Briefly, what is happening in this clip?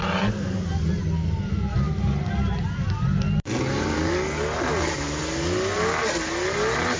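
Car engine revved hard over and over during a tyre-smoking burnout, its pitch climbing and dropping in quick repeated pulses, with crowd voices and shouting around it.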